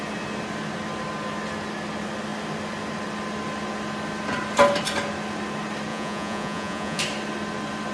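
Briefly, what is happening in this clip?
Steady workshop machine hum.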